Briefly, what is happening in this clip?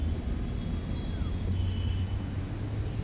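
Steady low rumble outdoors.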